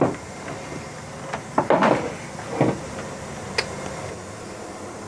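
A few sharp knocks and clunks, the loudest about two seconds in, over a steady low background noise.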